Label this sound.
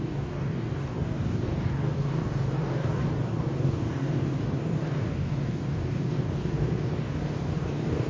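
ambient noise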